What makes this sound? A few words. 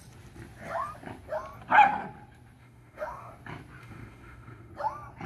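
dog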